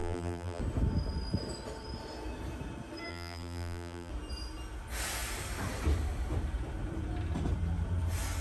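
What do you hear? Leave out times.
Level-crossing warning bell ringing steadily while an Enoden electric train passes over the crossing, wheels and running gear loud.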